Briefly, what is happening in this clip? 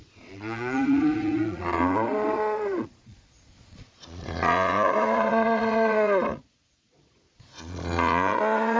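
Cows mooing loudly.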